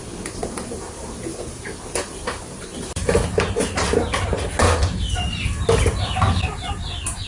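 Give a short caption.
Chickens clucking with short calls, mixed with light clinks of a metal spoon on a bowl.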